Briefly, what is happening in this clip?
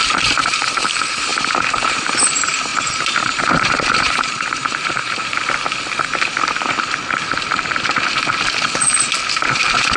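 Mountain bike riding fast along a dirt forest trail. The tyres run on the dirt, and the bike rattles and knocks over bumps and roots.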